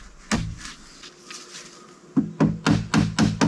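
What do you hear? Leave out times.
Deck-building work.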